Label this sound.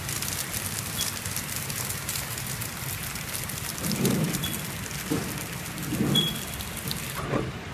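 packing machine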